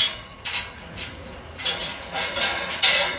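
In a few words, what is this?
padlock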